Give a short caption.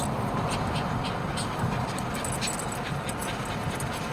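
Small dogs whimpering and fussing in a moving car, over steady road noise.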